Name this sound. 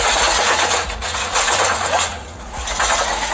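microphone rubbing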